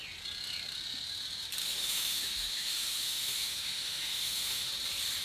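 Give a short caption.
K'nex roller coaster model running.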